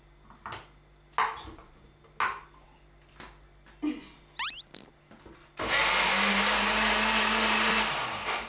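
Countertop electric blender running for about two seconds on peppers and crayfish in water, a short burst that leaves them roughly blended, then winding down. A few light knocks come before it starts.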